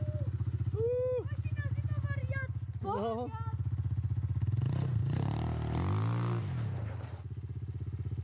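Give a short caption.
Sport quad's engine revving up and down as the quad is slid round in tight circles on loose dirt.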